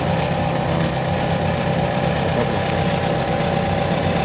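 Engine of a small tracked rice-hauling tractor idling steadily.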